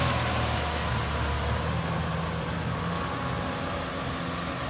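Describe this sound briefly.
Kubota M6040SU tractor's diesel engine running under load as it drives a rotary tiller through wet paddy mud.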